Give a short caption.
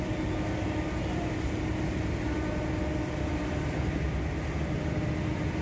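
A boat's engine running steadily, a constant low drone, mixed with rushing water and wind noise.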